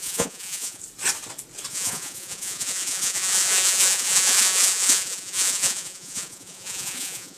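A cardboard shipping box being opened by hand. A few sharp knocks and scrapes come first, then a long, loud rustle and tearing of the packing as the flaps are pulled open. Tissue-wrapped clothing is lifted out as the rustle fades.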